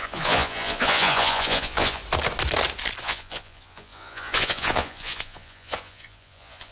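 Scuffling of two men in a fistfight: a quick run of thuds, scrapes and clothing rustle, loudest about half a second in, then a short burst of scuffling near the middle and a quieter end.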